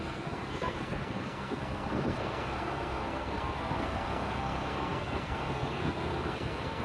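Steady road-traffic noise on a wide city avenue: cars and trucks rumbling past, with a brief louder thump about two seconds in.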